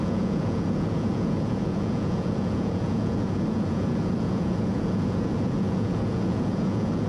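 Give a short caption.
Steady in-flight cabin noise of a Cessna P210 Silver Eagle: its Rolls-Royce 250 turboprop engine and propeller running at constant power, with airflow over the cabin. It is a loud, even, low drone with no change in pitch.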